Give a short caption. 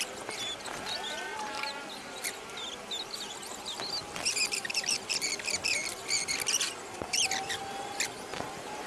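Wooden matchsticks being set upright one by one on a cement floor, with scattered light taps and clicks. Faint high chirping comes and goes behind them.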